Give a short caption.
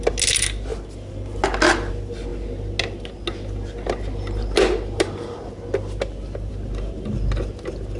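Irregular light clicks and knocks of hard plastic being handled and pressed together: the shell halves of a handheld vacuum cleaner's housing, with a few sharper clicks standing out.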